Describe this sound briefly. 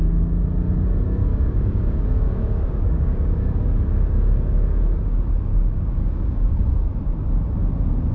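2023 Land Rover Discovery D300, its 3.0-litre turbo-diesel inline-six running on the road with tyre and road noise, heard as a steady low rumble.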